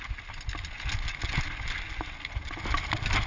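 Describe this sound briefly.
Mountain bike rolling fast down a rocky gravel singletrack: wind buffeting a GoPro's microphone over the rattle and crunch of the tyres, with a few sharp knocks as the bike hits rocks.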